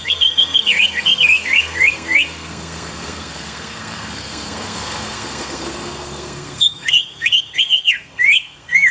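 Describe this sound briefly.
Cucak ijo (greater green leafbird) singing in four bursts of quick, loud whistled notes, each note falling in pitch, over a steady low background rumble.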